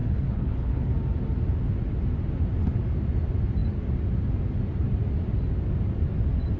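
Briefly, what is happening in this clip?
Steady cabin noise of a Boeing 787-8 in flight on approach, heard from a window seat behind the wing: a low, even rumble of airflow and its Rolls-Royce Trent 1000 turbofan engines.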